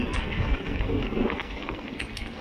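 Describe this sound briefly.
Mountain bike riding over gravel and dirt.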